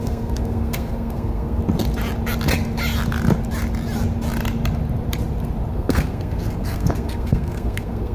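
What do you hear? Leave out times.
Steel spade cutting into and scraping through forest soil.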